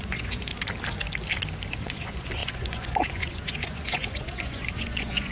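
Several cats chewing and tearing raw chicken from a steel tray: a steady run of small wet clicks and crunches. One brief, louder pitched sound comes a little over two and a half seconds in.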